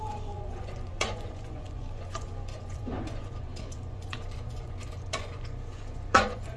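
Plastic spatula clicking and scraping against a skillet while diced chicken is stirred, with a sharper knock about six seconds in, over a steady low hum.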